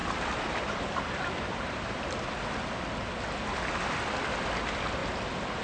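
Steady rush of water churned up by the ferry MV Coho's propellers, over a low rumble, as the ship manoeuvres into its docking slip.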